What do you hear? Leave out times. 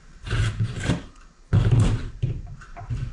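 The lower unit (gearcase) of a Mercury 9.8 HP outboard being worked up onto its midsection to seat the drive shaft: rubbing and scraping of the housings.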